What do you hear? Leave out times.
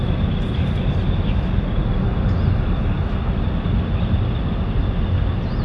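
Steady low rumble of outdoor harbour ambience, wind and distant engine noise, with a few faint high chirps now and then.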